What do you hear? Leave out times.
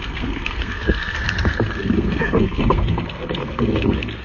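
Underwater noise picked up through an action camera's housing.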